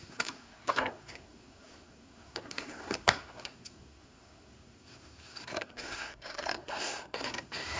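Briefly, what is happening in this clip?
Scissors cutting construction paper in three runs of quick, crisp snips with two short pauses between them.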